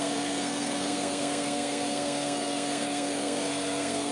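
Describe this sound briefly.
Pressure washer running steadily: a constant motor hum under the hiss of the water jet spraying onto a soaked rug.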